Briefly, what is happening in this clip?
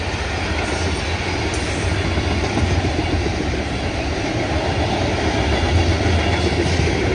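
Freight cars of a long mixed freight train, mostly tank cars and autoracks, rolling past at speed: a steady, loud rumble and clatter of steel wheels on the rails.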